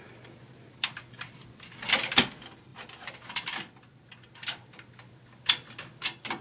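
Steel server rack rails and a server chassis being handled, giving irregular metal clicks and clacks, some in quick clusters, over a steady low hum.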